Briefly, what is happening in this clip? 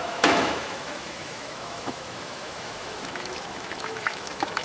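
Hot oil in a deep fryer sizzling steadily.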